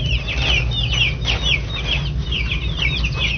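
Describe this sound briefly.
A flock of chickens cheeping without pause: many short, high calls overlapping, over a low steady hum.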